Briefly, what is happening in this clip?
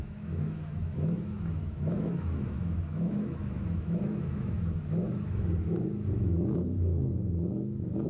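Toyota Tundra engine running through an aftermarket CORSA dual-pipe exhaust, a low rumble whose pitch rises and falls a little.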